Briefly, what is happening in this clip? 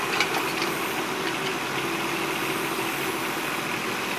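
Bobcat 418 mini excavator's diesel engine running steadily while the excavator digs, its note dipping and recovering several times. A few faint knocks sound now and then.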